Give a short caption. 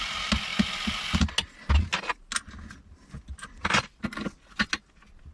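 Metal clinks, knocks and scrapes as a three-jaw lathe chuck and a twist drill bit are handled and fitted on a drill press.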